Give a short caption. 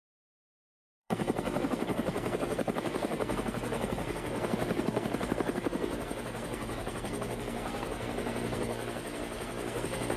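Helicopter rotor running steadily: a fast, even chopping over a constant engine hum.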